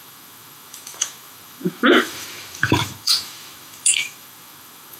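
Irregular clicks and knocks from small objects being handled and taken apart, the loudest about two and three seconds in.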